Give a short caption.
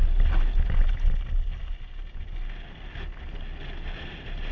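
Wind buffeting the microphone over the rumble and rattle of a Trek Remedy mountain bike rolling fast down a loose gravel and dirt trail. There are a few sharp thumps from bumps.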